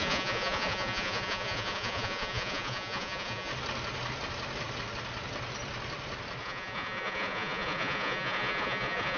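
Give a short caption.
Steam traction engine running as it tows a passenger trailer past on a tarmac road.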